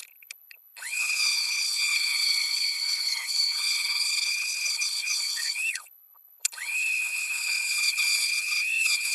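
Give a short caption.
Rotary tool on a flexible shaft with a sanding drum, sanding a wooden push block handle.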